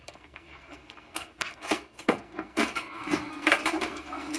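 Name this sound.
plastic toy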